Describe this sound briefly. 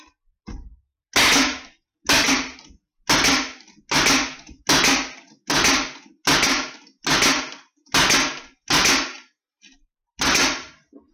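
Pneumatic nail gun firing into the pine finger joints of a hive box, about thirty sharp shots.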